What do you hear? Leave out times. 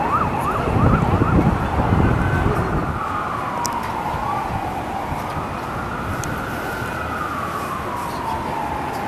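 Emergency vehicle siren sounding in the city streets.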